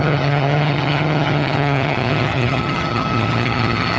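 Piston aircraft engines droning as a Bristol Blenheim Mk IV, with its two Bristol Mercury radial engines, and a single-engine fighter fly past together in formation. The drone drops in pitch about two seconds in as they pass by.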